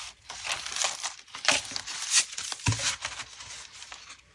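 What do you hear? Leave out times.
Sheets of paper rustling and crinkling as pages are handled and shuffled into place.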